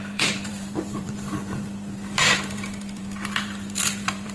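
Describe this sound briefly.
Back cover of an Infinix smartphone being prised off by fingernails: a string of sharp clicks as its clips snap free.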